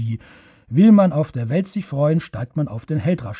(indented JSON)
{
  "title": "auf dem heldrastein",
  "date": "2009-08-16 22:18:00",
  "description": "Produktion: Deutschlandradio Kultur/Norddeutscher Rundfunk 2009",
  "latitude": "51.11",
  "longitude": "10.19",
  "altitude": "501",
  "timezone": "Europe/Berlin"
}